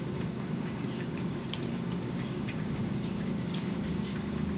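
Eggplant in tomato sauce simmering in a frying pan on a gas stove: a steady hiss and bubbling, with a few faint ticks from a spatula in the pan.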